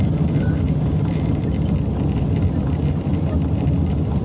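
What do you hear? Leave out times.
Cabin noise of a Boeing 747-8 landing: a steady rumble of engines and rushing air.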